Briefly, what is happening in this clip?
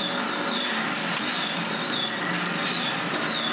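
Screw-press manure dewatering machine running steadily, its electric motor and gearbox turning the screw as manure is fed into the hopper.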